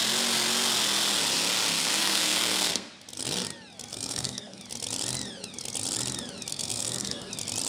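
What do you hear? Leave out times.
Supercharged engine of a super modified two-wheel-drive pulling truck at full throttle under sled load, its pitch wavering.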